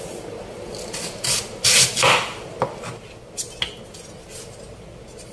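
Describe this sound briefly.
Knife chopping unripe green mango.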